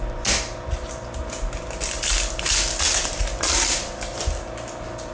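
Foil wrapper of a trading card pack being torn open and crinkled in the hands: a sharp snap about half a second in, then a run of crackling rustles.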